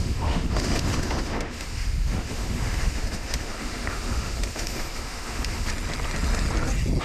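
A mountain bike riding down a dusty dirt trail: wind buffeting the microphone as a low rumble over the hiss of tyres on dirt, with scattered knocks and rattles from the bike over bumps.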